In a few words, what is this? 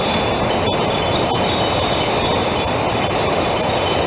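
wind chimes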